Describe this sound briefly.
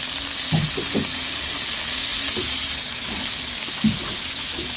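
Fish fillets frying in a pan: a steady sizzle with small pops.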